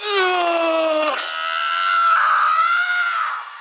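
A man's loud, drawn-out scream in two cries: the first falls in pitch, and the second wavers before it fades near the end.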